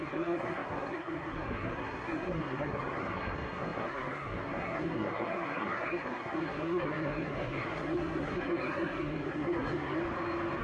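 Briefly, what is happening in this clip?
Jet airliner engines running at taxi thrust close by.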